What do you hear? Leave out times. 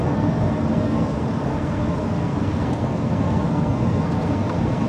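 Car interior noise while driving: a steady engine and tyre rumble heard from inside the cabin.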